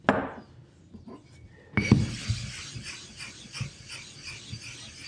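A single knock near the start, then, from about two seconds in, gritty rhythmic scrubbing at about three strokes a second on the wet surface of an Imanishi Combo 1000/6000 whetstone, opening the stone's surface so the water soaks in.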